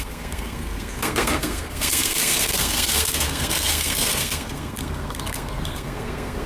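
Aluminium foil crinkling as a foil-covered baking tray is taken from the oven and the foil cover is peeled back, with a few sharp metallic clicks about a second in.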